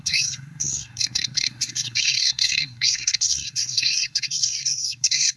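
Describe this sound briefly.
Swiftlet call sound played from a phone speaker to lure swiftlets to a swiftlet house: a dense, rapid run of high twittering chirps with brief gaps.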